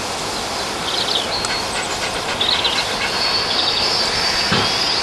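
Outdoor background noise with a few short, faint bird chirps, and a high hiss that swells and grows louder near the end.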